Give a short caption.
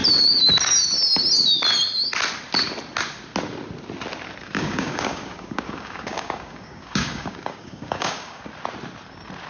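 Street fireworks: a steady run of firecracker bangs and pops.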